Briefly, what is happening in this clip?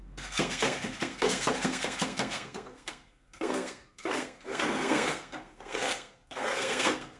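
Rough scraping against a wall surface by hand.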